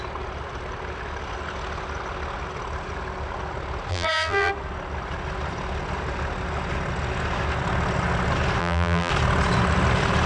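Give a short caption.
English Electric Class 37 diesel locomotive 37250 working hard under power, its engine growing louder as it approaches and passes close by.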